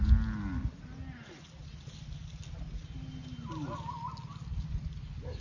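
An animal's low call in the first second, the loudest sound here, followed at once by a shorter one, then fainter pitched calls about three to four seconds in, over a steady low hum.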